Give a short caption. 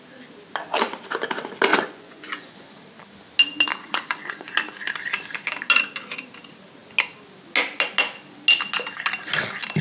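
A metal spoon stirring powder into water in a glass tumbler, clinking against the glass.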